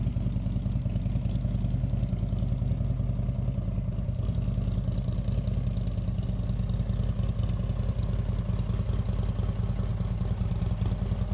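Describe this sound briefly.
Harley-Davidson Road King Police motorcycle's Screamin' Eagle 120 cubic inch V-twin crate engine idling steadily.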